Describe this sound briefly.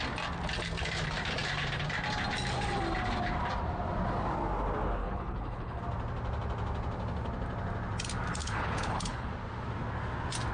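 Tow truck's engine idling steadily while steel tow chains clink and clank against the underlift as they are handled.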